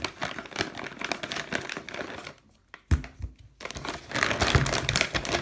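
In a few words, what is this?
packaging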